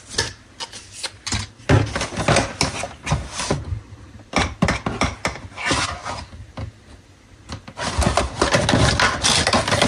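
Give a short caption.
Paper and cardboard packaging handled up close: rustling and crinkling of card in several spells.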